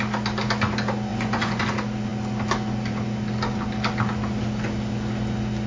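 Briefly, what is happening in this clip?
Computer keyboard keys clicking in an irregular run as a password is typed, over a steady low hum.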